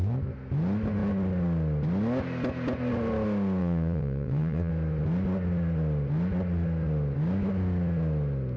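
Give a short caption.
BMW E30 M20B27 2.7-litre straight-six 'eta' engine heard at the tailpipes of its Supersport exhaust with twin 76 mm tips.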